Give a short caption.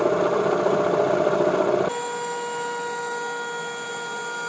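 A few light clicks and taps of small plywood pieces being handled.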